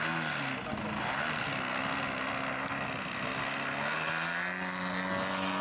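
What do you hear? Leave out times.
The GP 123 engine of a large RC Extra aerobatic model plane and its propeller.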